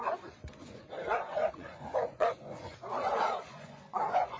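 Two dogs fighting, snarling and barking in a string of loud, rough bursts.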